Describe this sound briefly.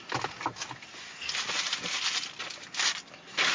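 Crinkling and crumpling of a paper sandwich wrapper being handled, in irregular bursts.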